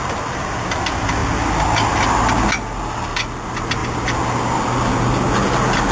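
Wrench working a brake-line fitting at a disc brake caliper: a few sharp metallic clicks and scrapes over a steady low hum and noise.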